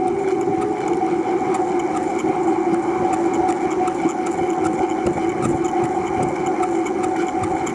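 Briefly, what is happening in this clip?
TerraTrike recumbent tricycle rolling along a paved path: a steady mechanical hum from the tyres and pedal drivetrain, picked up through the frame-mounted camera, with its pitch wavering slightly as the speed changes.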